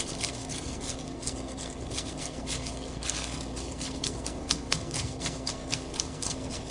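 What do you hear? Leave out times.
Brass-toothed fish scaler raked fast along a Japanese sea bream's skin under a plastic bag: a rapid run of scratchy rasps as the scales come off. A steady low hum runs underneath.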